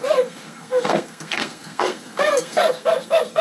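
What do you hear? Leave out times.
Small dog giving short, high yips and whines as it play-bites at a shoe.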